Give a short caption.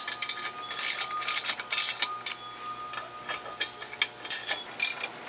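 Hand ratchet wrench clicking in quick runs as the clutch pressure plate bolts are run down by hand.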